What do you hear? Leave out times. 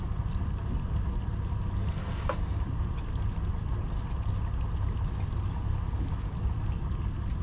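Steady rush of wind and sea water around a small fishing boat.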